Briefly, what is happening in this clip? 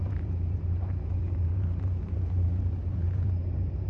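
A steady low engine rumble that holds an even level, with a few faint ticks over it.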